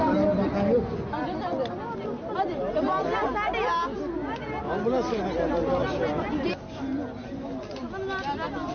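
Several people talking at once, voices overlapping as chatter.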